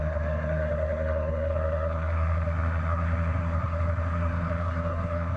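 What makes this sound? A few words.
ultralight aircraft engine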